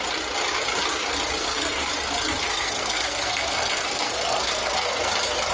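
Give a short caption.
Ratchet kite-line reel (carretilha de catraca) spinning freely, its ratchet giving a steady, fast run of clicks like a buzz.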